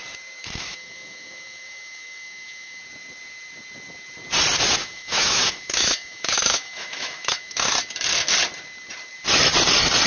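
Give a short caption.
MIG welding on a steel trailer frame with a transformer-based Hobart Beta MIG 200: a quick string of short tack welds.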